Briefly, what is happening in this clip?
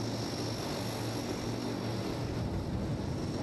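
Turboprop engines of a NASA Super Guppy cargo plane running steadily as it comes in low to land: a propeller drone with a high turbine whine above it.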